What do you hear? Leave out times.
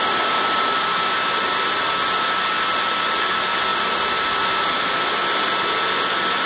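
A fan or blower motor running steadily: a continuous whirring hiss with a constant high whine.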